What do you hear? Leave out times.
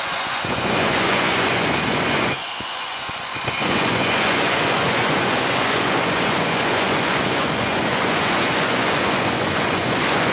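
Angle grinder with a thin abrasive cut-off disc cutting through steel angle iron.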